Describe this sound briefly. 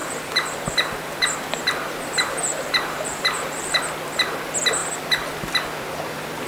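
Wild forest ambience.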